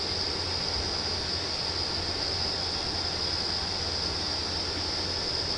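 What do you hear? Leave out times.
A steady high-pitched whine runs without change, with a faint low hum underneath.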